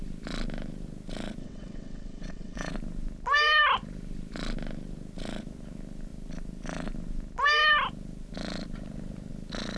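Domestic cat purring steadily, with a short meow about three and a half seconds in and another about seven and a half seconds in, each rising then falling in pitch. This is the timer's end-of-countdown alarm.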